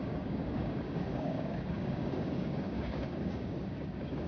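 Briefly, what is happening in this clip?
Freight cars of a manifest train rolling past, their steel wheels making a steady rumble on the rails.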